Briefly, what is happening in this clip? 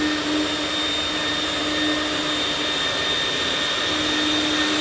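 ECOPRO upright walk-behind floor scrubber running while it scrubs a wet concrete floor: a steady motor whine over a high suction hiss, swelling slightly now and then.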